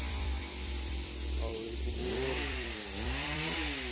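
Chainsaw engine running out of sight, its pitch rising and falling again and again from about one and a half seconds in as the throttle is worked during cutting.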